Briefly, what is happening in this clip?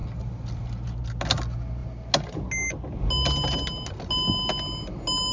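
Two clicks and a short beep as the ignition is switched on in a 2007 Mercedes-Benz E-Class.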